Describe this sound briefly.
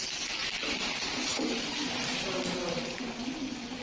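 Chicken-potato cutlets sizzling as they fry in hot oil in a pan, with light clicks of a wire skimmer lifting the cooked ones out.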